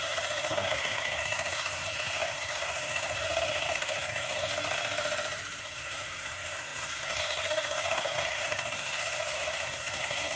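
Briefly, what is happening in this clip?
Electric facial cleansing brush running with a steady motor buzz as it is worked over the cheek and the side of the nose.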